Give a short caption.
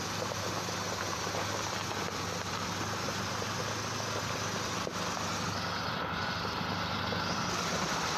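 KAMAZ tanker truck's diesel engine running steadily as the truck drives slowly over broken river ice and snow.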